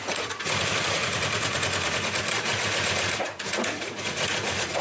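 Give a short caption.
Industrial sewing machine stitching through canvas in several runs with brief stops, its steady motor hum under rapid needle strokes.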